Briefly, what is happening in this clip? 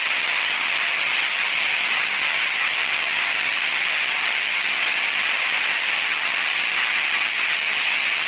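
Heavy rain falling steadily on a corrugated metal roof, a dense even hiss, with runoff pouring off the roof edge.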